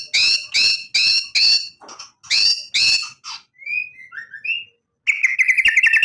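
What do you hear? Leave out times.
White-rumped shama (murai batu) singing continuously, showing off a varied repertoire.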